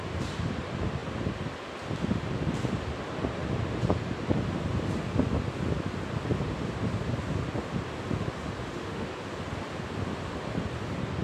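Steady low rumbling noise with a few faint clicks, and no speech.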